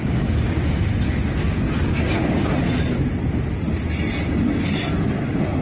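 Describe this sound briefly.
A long freight train of covered goods wagons passes close by, its wheels rumbling and clattering steadily on the rails.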